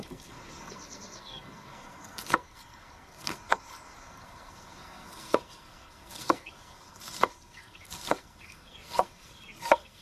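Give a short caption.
A single knock.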